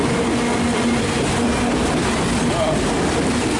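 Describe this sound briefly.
Loaded autorack freight cars of a CSX train rolling past at close range: a loud, steady rumble and clatter of steel wheels on the rails, with a pitched hum that fades out and back in.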